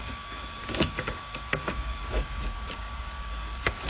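Scattered faint clicks and taps of a stiff carbon fiber console cover overlay being handled and fitted against a car's plastic center console trim, several close together about a second in and one more near the end.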